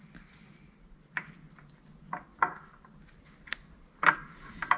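A handful of light, irregular clicks and clinks of metal clutch parts being handled and set in place on a workbench.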